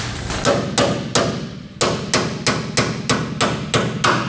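A small hammer tapping on the sheet-steel firewall and floor pan of a 1957 Chevy Bel Air body, to bring the firewall into line with the new floor pan at a tweaked spot. Sharp, ringing metal strikes: three, a brief pause, then a steady run of about three a second.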